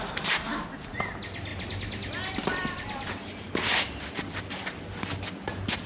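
Sharp taps and shoe scuffs on a hard tennis court as a player sets up to serve, with a bird chirping briefly in the first half.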